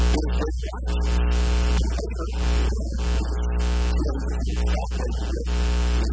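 Loud, steady electrical mains hum on the recording, with a man's voice partly buried under it.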